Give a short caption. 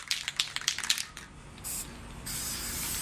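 Aerosol spray paint cans hissing in bursts.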